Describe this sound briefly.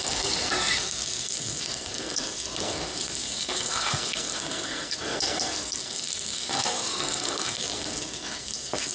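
Ribeye steak sizzling steadily on a hot Blackstone steel flat-top griddle.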